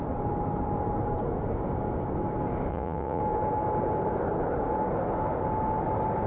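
Twin-engine widebody jetliner's engines at takeoff thrust during the takeoff roll: a steady jet noise carrying a whine that climbs slightly in pitch and grows gradually louder.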